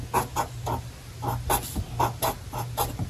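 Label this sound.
marker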